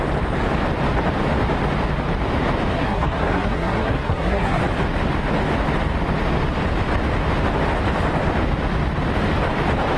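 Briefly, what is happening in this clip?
Sportbike engine running at a steady cruising speed, mixed with heavy wind rushing over the microphone. The engine hum holds an even pitch throughout, with no revving or gear changes.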